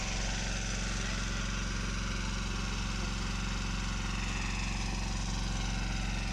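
Engine on a fishing boat running steadily at an even speed, a low unchanging drone.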